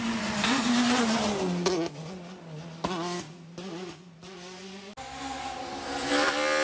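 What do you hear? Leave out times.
Rally cars at full throttle passing at close range, engines revving hard with pitch rising through the gears and falling away; three separate passes with abrupt cuts between them.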